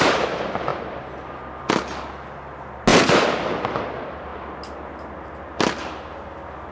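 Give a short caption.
500-gram, 15-shot consumer firework cake firing its shots one after another.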